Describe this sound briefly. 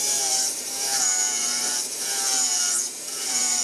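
Dental milling machine's roughing cutter grinding a cast metal coping in small passes.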